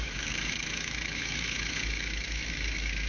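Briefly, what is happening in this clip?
Racing kart's engine running under load through the laps, heard onboard with a heavy low rumble and a steady hiss of wind and tyre noise.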